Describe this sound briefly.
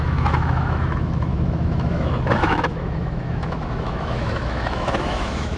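Skateboard rolling, its wheels rumbling steadily.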